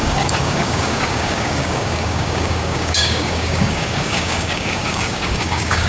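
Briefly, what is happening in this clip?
Boxer puppies moving about and panting, with a few sharp clicks.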